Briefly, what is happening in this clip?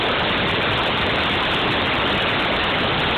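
Propeller airplane engine running at a steady speed: a loud, even rushing noise from engine and propeller that neither rises nor falls.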